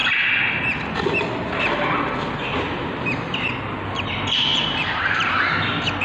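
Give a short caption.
Budgie parents and their days-old chicks chirping, in repeated short bursts of high squeaky calls: the chicks begging to be fed.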